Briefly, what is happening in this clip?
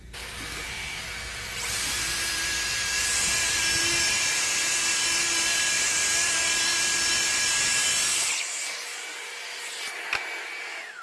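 Festool plunge track saw running along its aluminium guide rail, ripping a sheet of plywood, with its dust extractor hose connected.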